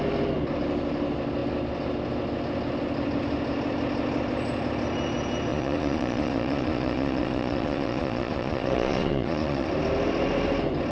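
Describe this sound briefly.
Solaris Urbino 15 city bus under way: its diesel engine and drivetrain run continuously.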